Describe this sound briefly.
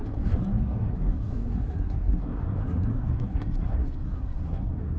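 2017 Ford Raptor's 3.5-litre twin-turbo V6 running under changing throttle while the truck is driven off-road, heard from inside the cab.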